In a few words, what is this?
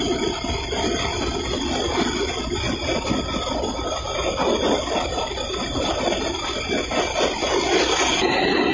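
boat in water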